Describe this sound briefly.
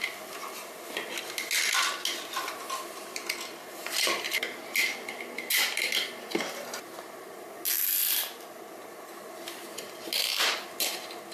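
Hard 3D-printed plastic parts of a catch can clicking and knocking as they are handled and fitted onto a minimoto.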